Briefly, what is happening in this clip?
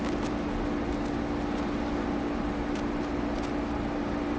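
Steady hum of metal-lathe machinery.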